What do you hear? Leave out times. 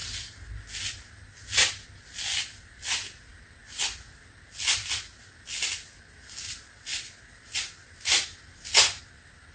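Foam scrub sponge with a scouring-pad layer being torn apart by hand.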